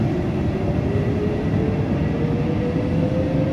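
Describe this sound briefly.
NSB Class 69 electric multiple unit pulling out: a steady rumble of wheels and running gear.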